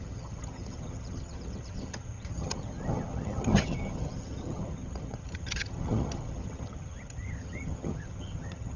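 Handling noise from a spinning rod and reel held close to the camera: scattered clicks and rustles, with one sharp knock about three and a half seconds in. A few faint bird chirps near the end.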